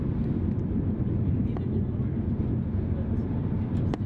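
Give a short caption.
Class 221 Voyager diesel train running with a steady low rumble.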